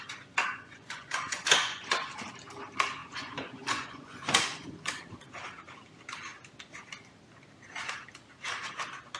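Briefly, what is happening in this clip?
Hands handling plastic and metal fuser parts of a Canon copier's fixing assembly, including the fixing film sleeve: irregular clicks, clatter and scraping rustles.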